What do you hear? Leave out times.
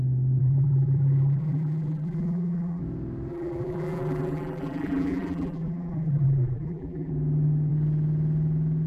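Engine of a 1998 Mustang GT, a 4.6-litre V8 fitted with a Comp Cams XE270AH camshaft and running without a tune, heard from inside the cabin on the move. It holds a steady cruising drone.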